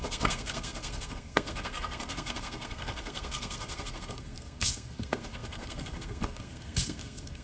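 A coin scratching the coating off a scratch-off lottery ticket. Rapid, dense strokes fill the first half, then the strokes thin out, with a few sharper clicks around the middle and near the end.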